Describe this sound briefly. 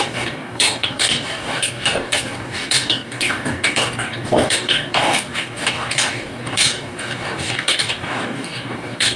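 Ratchet wrench clicking and sockets clinking on the cylinder head bolts of a Mitsubishi 4D34 diesel engine: irregular sharp metallic clicks, some in quick runs, as the head bolts are run down.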